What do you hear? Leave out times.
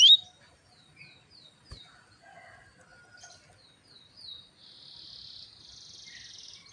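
Female domestic canary calling.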